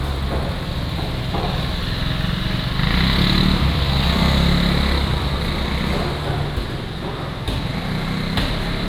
伸港公有零售市場, Shengang Township - Walking in the indoor market
Walking in the indoor market, Traffic sound, Vendors
Shengang Township, Changhua County, Taiwan, 15 February 2017, 09:48